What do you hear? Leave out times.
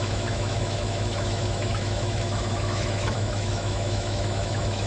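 Cylinder honing machine running between honing strokes: a steady low electric motor hum, with its coolant pump running and cutting fluid pouring from the nozzle into the cylinder bore.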